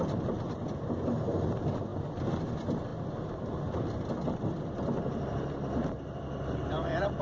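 Steady road noise inside a moving vehicle's cab in highway traffic: a dense rumble of engine, tyres and passing traffic, a real racket.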